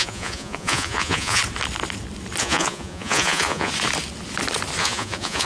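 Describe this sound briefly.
Clear plastic parts bag crinkling and crackling as a gloved hand handles and presses on it, in irregular rustles, over a faint steady low hum.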